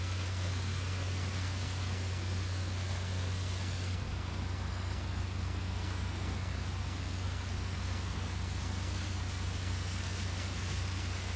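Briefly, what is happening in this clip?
Steady low drone of the 1997 Albin 34's inboard engine running under way, with the rush of water and wind along the hull.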